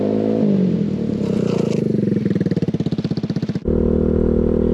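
Kawasaki Z125 Pro's single-cylinder engine running while being ridden, its pitch dipping and then rising as the throttle is rolled on. Near the end it changes abruptly to a steadier engine note.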